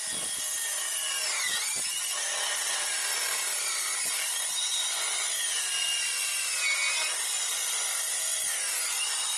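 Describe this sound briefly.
Handheld circular saw cutting through the thin metal top of a boat fuel tank: a loud, harsh cutting noise whose pitch wavers as the blade loads and frees.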